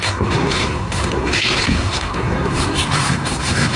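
Small paring knife cutting into the rind of a whole pineapple: faint, scattered scraping and clicking strokes, a little louder about halfway through.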